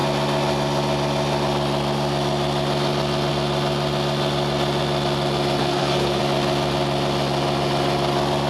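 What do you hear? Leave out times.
An engine running at a steady speed: a constant drone whose pitch does not change.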